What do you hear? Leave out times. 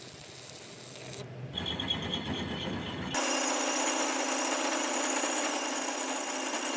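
Power tools working on steel, heard as several short clips cut together.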